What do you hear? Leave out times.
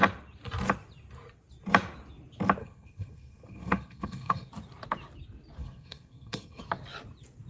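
A kitchen knife chopping onion on a wooden cutting board.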